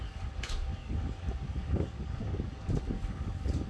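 A peeled-off adhesive transfer strip being handled and crumpled, giving a few sharp crinkles and ticks over a low rumble.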